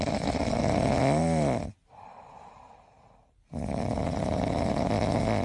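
A sleeping cat snoring: two long, loud snoring breaths of about two seconds each, with a quieter breath between them. A brief pitched tone rises and falls near the end of the first.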